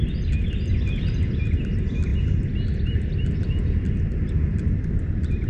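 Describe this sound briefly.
Repeated trains of quick, high chirping animal calls at several pitches, coming and going over a steady low rumble.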